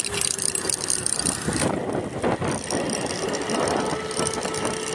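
Motorcycle riding along a road: wind noise buffeting the microphone over the engine's steady tone, which drops away about a second in and comes back near the end.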